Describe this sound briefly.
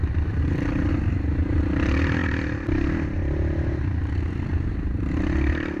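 Quad bike (ATV) engine running under varying throttle on a rough dirt trail, its note rising and falling, with rattling from the machine and brief swishing hisses now and then.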